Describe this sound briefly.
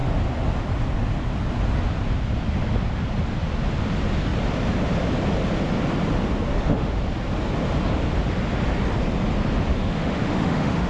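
Sea waves breaking and surf washing up the beach, with wind buffeting the microphone, as a steady rush of noise.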